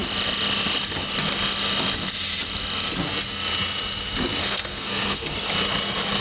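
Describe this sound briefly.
Automatic paint brush finishing and packaging line running: a steady machine hum under a dense, irregular clatter of small mechanical clicks.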